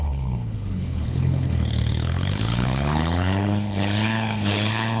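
Off-road vehicle's engine working in deep snow: the revs dip, then climb over about a second and a half and hold high and steady, with a rushing hiss joining as they rise.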